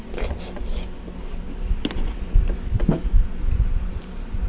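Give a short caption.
Metal utensil scraping and digging into a juicy half watermelon, mixed with chewing, with a few sharp clicks along the way.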